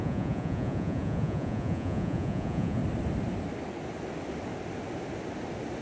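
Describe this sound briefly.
Pacific surf breaking and washing steadily onto a sandy beach, a continuous rushing wash of noise, with wind rumbling on the microphone.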